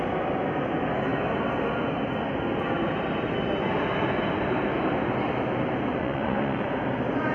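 Steady, even background rumble of a large hall's ambience, with no distinct events.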